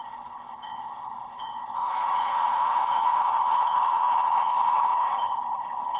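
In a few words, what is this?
model train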